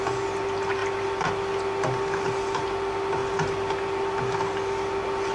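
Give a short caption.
Induction cooker running with a steady hum, while a spoon stirs sugar into water in a stainless steel pot: scattered light clinks and scrapes against the pot.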